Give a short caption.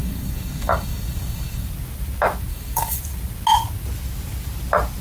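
Light, irregular clicks and taps, about nine in all, of a utensil and food being set down on a ceramic plate as meatballs are placed on it one by one.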